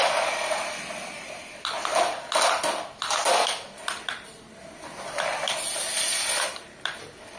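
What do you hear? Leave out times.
Toy 360° rotating RC stunt car's small electric drive motors and gearboxes whirring in repeated stop-start bursts as it drives, spins and flips.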